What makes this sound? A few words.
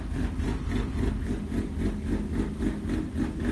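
car exhaust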